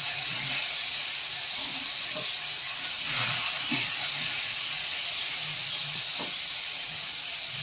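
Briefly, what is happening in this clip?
Seer fish steaks shallow-frying in hot oil in a flat pan: a steady sizzle, with light clicks of a steel spoon and spatula against the pan as the pieces are turned.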